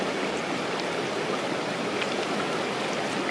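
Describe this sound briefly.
Shallow stream running over small rapids: a steady rush of water.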